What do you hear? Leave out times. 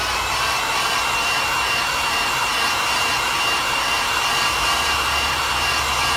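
Hot-air blower switched on, its fan pitch rising as it spins up.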